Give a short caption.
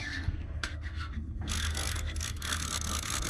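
Conventional lever-drag fishing reel buzzing and whirring under a hooked fish's pull, its drag slipping line while the handle is cranked.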